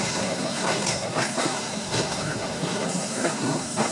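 Tram running along the track, heard from its open top deck: a steady running noise with a series of sharp clicks and knocks from the wheels on the rails, and a faint steady tone in about the first second and a half.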